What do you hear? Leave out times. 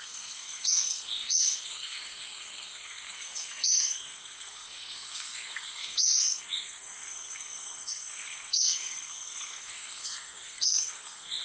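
Forest ambience.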